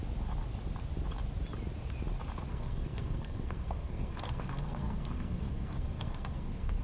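A cat crunching dry kibble from a bowl: small, irregular crunches and clicks over a low, steady rumble.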